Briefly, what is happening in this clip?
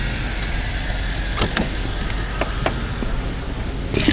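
Steady low rumble of street traffic and a car at the curb, with scattered sharp clicks and rustles of gloved hands handling a wallet, ID cards and cash on a car hood.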